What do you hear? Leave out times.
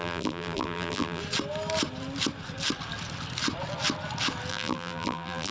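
Large knife chopping green onions on a wooden cutting board.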